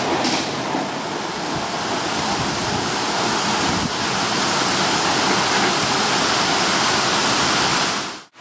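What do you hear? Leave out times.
Torrential monsoon rain pouring down in a heavy, steady rush.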